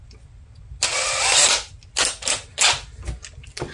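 A drill bit being picked from its case and fitted to a cordless drill: a short rattling scrape, then several sharp clicks.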